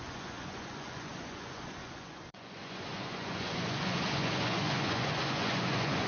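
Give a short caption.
Rushing water in a rocky river.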